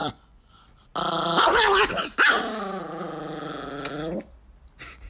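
Chihuahua growling in three stretches. The middle one breaks into a couple of sharp yaps about one and a half seconds in, and the last one is a long, drawn-out growl.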